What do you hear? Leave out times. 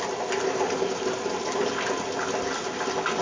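Milk simmering in a steel saucepan, a steady bubbling hiss, with a few faint taps.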